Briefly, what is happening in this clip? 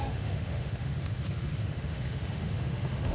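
A motor vehicle engine running steadily, a low rumble throughout, with people's voices in brief snatches over it.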